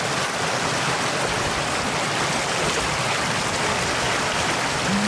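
Shallow floodwater rushing steadily over a road surface and churning around a bamboo fish trap set in the current. Two short low tones sound, one just after the start and one near the end.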